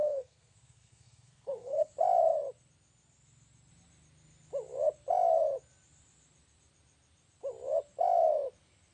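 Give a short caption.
Spotted dove cooing.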